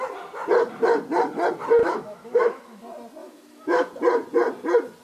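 A dog barking repeatedly in quick runs of short barks, with a pause about two and a half seconds in.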